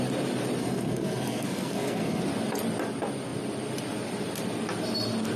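Several sharp plastic and metal clicks from an HP 85A toner cartridge being taken apart with a screwdriver, its parts knocking as they are handled, heard over a steady background rush with a low hum.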